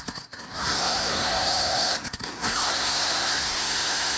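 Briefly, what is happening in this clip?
3.5-inch cinewhoop FPV drone's motors and propellers whining loudly, the pitch shifting with throttle.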